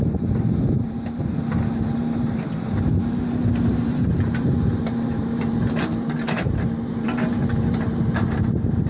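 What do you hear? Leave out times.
JCB 3DX backhoe loader's diesel engine running steadily under working load as the backhoe digs and loads broken rock, with scattered sharp knocks and clatter of stones against the bucket.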